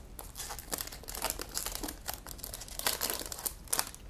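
The foil wrapper of a 2020 Topps Gallery trading-card pack crinkling as it is torn open and handled by hand, in quick irregular crackles.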